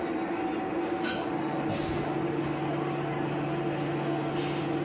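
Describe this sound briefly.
XYZ 560HD CNC vertical machining centre running loudly with a steady mechanical whine from its motors and coolant.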